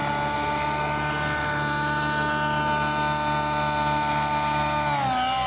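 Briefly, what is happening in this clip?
Align T-Rex 700N nitro radio-controlled helicopter in flight: its two-stroke glow engine and rotor run with a steady high whine.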